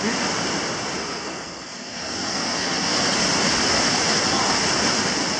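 Whitewater rapids rushing: a loud, steady roar of churning water that dips slightly about two seconds in, then swells louder again.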